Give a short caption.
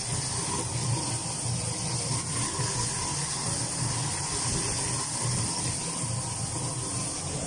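Fish fillets coated in flour deep-frying in a pan of hot oil: a steady sizzle.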